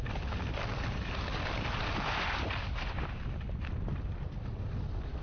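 Wind buffeting the microphone of a skier moving downhill, over the hiss of skis sliding on snow, which swells for a moment about one and a half seconds in.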